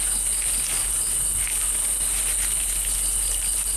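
Night-time insect chorus: a steady, high-pitched trill. It cuts off abruptly near the end and gives way to a quieter, rapid pulsed chirping.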